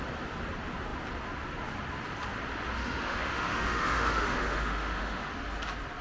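Urban background of vehicle noise: a steady low rumble that swells and fades about three and a half to four and a half seconds in.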